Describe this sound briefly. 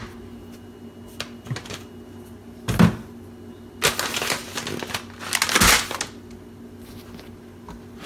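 Grocery items set down one by one on a kitchen countertop: a few sharp knocks and thuds.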